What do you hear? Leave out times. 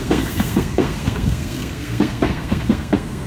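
Kintetsu 2400-series electric train running past, its wheels clacking over rail joints in repeated clusters of sharp clicks over a steady low rumble.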